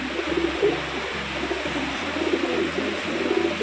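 Domestic pigeons cooing over and over, low warbling calls overlapping one another, over a steady hiss.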